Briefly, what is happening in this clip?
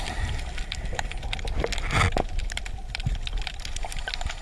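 Underwater recording of bubbling and gurgling water.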